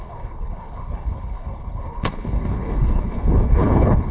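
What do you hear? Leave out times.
Wind buffeting an action camera's microphone in strong, irregular low gusts.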